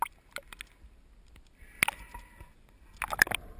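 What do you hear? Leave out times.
Water splashing and gurgling as a freediver swims with fins and snorkel, coming in irregular bursts.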